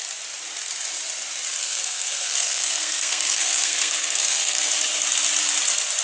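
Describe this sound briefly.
An N-gauge KATO E531 series model train running on its track: the electric motor's steady whine, with a high hiss from the wheels on the rails.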